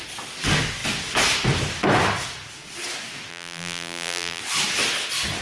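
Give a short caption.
Feet stamping and shuffling and a body landing on foam mats as an aikido partner is taken down into an ikkyo pin.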